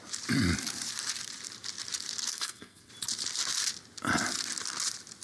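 Bible pages being turned, a series of separate paper rustles with a couple of soft thumps.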